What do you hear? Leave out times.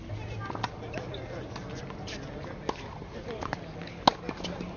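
Tennis rally.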